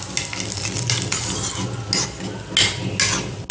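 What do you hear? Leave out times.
Hot tempering oil with mustard seeds, curry leaves and a dried red chilli poured into a bowl of whisked curd.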